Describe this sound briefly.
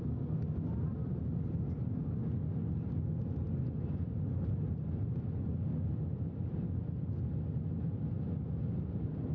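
Steady, loud low rumble inside an Airbus A380's passenger cabin as the airliner rolls along the runway after landing.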